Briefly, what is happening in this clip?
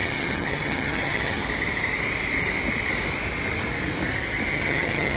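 Garden hose with a hose-end sprayer bottle spraying a water-and-insecticide mix onto lawn and shrubs: a steady hiss of spray, with a steady high-pitched tone running over it.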